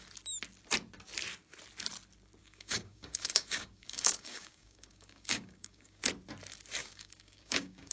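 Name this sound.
slime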